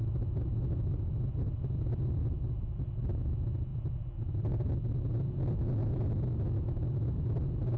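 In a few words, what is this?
rumble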